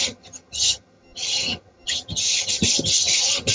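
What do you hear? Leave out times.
Hands rubbing a freshly glued paper hand cutout flat onto a paper background.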